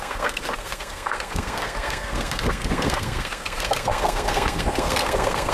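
Water buffalo cart jolting along a bumpy track, with irregular knocks and clatter over a steady low rumble.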